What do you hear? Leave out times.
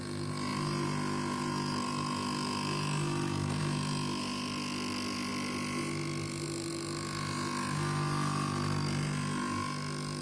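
Semi-automatic optical lens edger running, its grinding wheel shaping an eyeglass lens clamped between the spindles: a steady motor hum with grinding noise that rises and falls in loudness a few times.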